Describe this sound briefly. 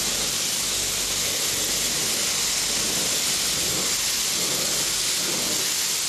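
Self-service car wash pressure washer running: a steady hiss of water spraying over a low machine hum.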